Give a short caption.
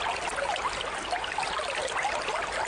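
A small stream of water falling into a koi pond, trickling and splashing steadily with a fine, crackly patter and no pauses.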